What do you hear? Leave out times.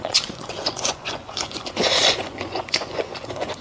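Close-miked eating: a person biting and chewing braised chicken, with irregular crunches and wet mouth clicks.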